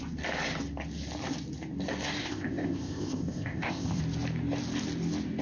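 A bare hand mashing and mixing boiled potato with chopped onion and spice powders in a bowl: faint, irregular squishing and rustling with small taps of fingers on the bowl.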